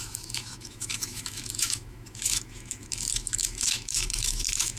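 Close handling noise of a flexible polyimide circuit board turned and pressed in the fingers: irregular small crinkles, scratches and clicks that get busier and louder about halfway through.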